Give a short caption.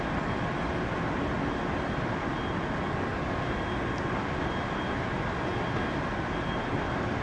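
Steady engine drone with a faint thin whine above it, holding level without rising or falling.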